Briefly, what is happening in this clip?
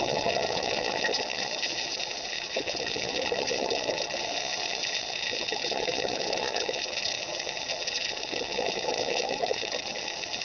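Scuba regulator breathing underwater.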